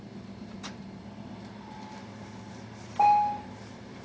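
Steady low running hum inside an Intercity passenger coach as the train rolls along, with a faint click or two. About three seconds in comes a sharp metallic clink that rings briefly.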